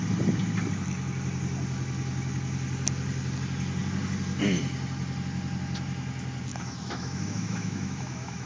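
Land Rover engine running at a steady low speed, its note easing slightly about seven seconds in. A brief sound falling in pitch cuts in about four seconds in, with a few faint clicks around it.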